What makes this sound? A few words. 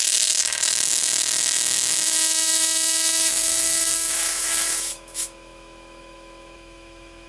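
Tesla coil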